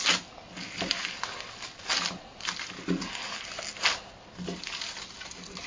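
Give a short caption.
Fluffy slime mixed with polystyrene foam beads being kneaded and squeezed by hand.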